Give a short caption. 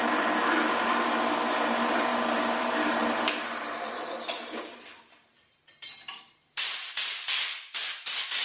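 Drill press motor and spindle running steadily while a center drill works holes in a metal block.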